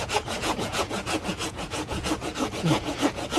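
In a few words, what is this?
hand saw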